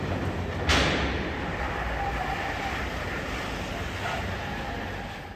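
Vehicles running on an indoor off-road demonstration course in a large exhibition hall: a steady low engine rumble under general hall noise, with a sudden louder rush about half a second in that slowly dies away.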